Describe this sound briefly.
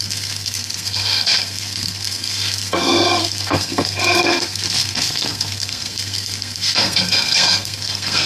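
Semolina patty shallow-frying in oil on an iron tawa: a steady sizzle, with a few brief knocks now and then.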